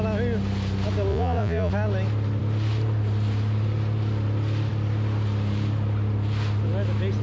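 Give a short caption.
Jet ski engine running steadily at cruising speed.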